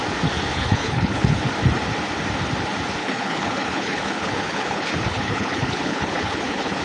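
Steady mechanical background noise of a workshop, like a fan or air-conditioning unit running, with irregular low thuds in the first few seconds.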